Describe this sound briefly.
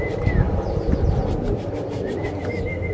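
Domestic pigeons cooing at the loft.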